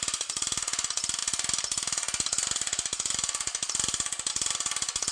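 Hand winch of a Global Truss ST-180 crank stand being cranked, its ratchet giving a fast, steady clicking as the last telescoping section of the mast is raised.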